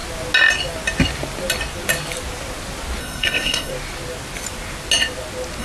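Cutlery clinking against a plate in a scatter of separate light strikes during a meal, the sharpest about half a second in.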